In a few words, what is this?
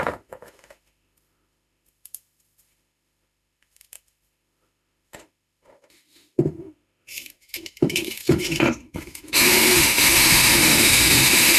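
wire brush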